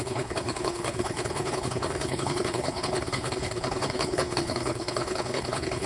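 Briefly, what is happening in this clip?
2004 Yamaha fuel-injected two-stroke V6 outboard running uncowled, running rough because only two of its six cylinders are firing: four ignition coils are not giving spark.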